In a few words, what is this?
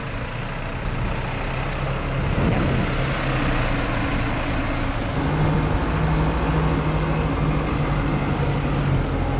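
truck engine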